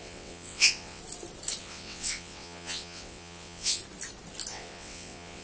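Close-up mouth sounds of someone chewing mutton liver curry and roti: wet smacking clicks at an uneven pace, the loudest right at the start.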